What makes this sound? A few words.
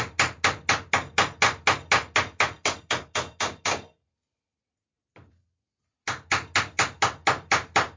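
hammer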